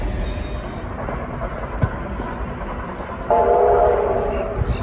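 Low rumble of a Sydney Trains Tangara electric train moving at the platform, then, about three seconds in, a train horn sounds once for about a second, several tones at once.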